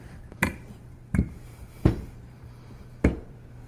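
Wooden rolling pin being pushed back and forth over stiff, chilled gingerbread dough on a stone countertop, giving about five sharp knocks spaced a half second to a second apart.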